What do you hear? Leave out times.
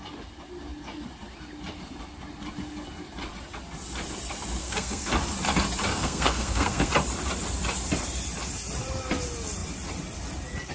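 Small steam tank locomotive hauling vintage carriages approaches and passes close by, growing steadily louder.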